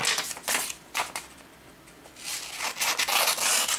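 Scissors cutting glossy paper perfume-sample cards: a few short, crisp snips in the first second or so, then a longer stretch of paper rustling and cutting near the end.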